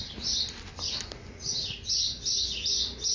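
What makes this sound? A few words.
bird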